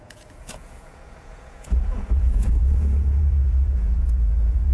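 A few light clicks, then about two seconds in the 2001 BMW 330Ci's 3.0-litre straight-six starts and settles into a steady low idle. It runs through a new stainless long-tube header and a 3-inch Magnaflow exhaust, not too loud.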